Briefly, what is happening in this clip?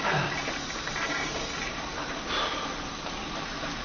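Water running steadily from a washroom tap into a basin, with a few scattered knocks and light clicks over it.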